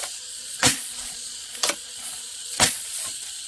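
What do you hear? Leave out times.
Machete chopping bamboo.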